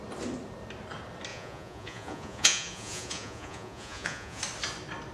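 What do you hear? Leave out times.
Hydraulic floor jack being pumped by its long handle to lift a car: irregular clicks and knocks from the handle and pump.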